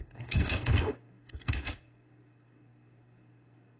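Computer keyboard keys being pressed: a quick cluster of clacks about half a second in and a shorter one just before two seconds in.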